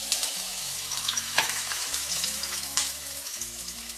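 Eggs topped with parmesan frying in butter in a frying pan, a steady sizzle, with a wooden spatula scraping and knocking against the pan a few times. The sizzle fades near the end as the pan is lifted off the heat.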